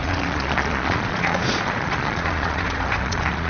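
Congregation applauding steadily.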